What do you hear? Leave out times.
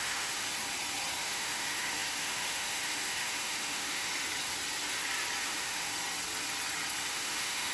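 Homemade circular-saw sawmill running steadily.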